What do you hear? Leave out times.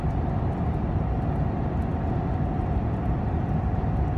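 Steady road noise inside a moving truck's cabin at highway speed: a low rumble of tyres and engine with a steady hum.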